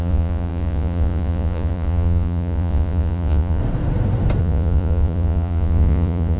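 Scania R450 truck's six-cylinder diesel engine running steadily while driving, heard from inside the cab with road noise. A brief louder low rumble comes about two seconds in, and a few faint clicks are heard.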